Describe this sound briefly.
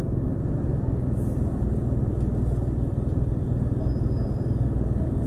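Steady low rumble of a car's engine and tyres on the road, heard from inside the cabin.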